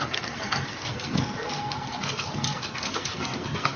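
Low steady hum of a car heard from inside the cabin, with scattered light ticks.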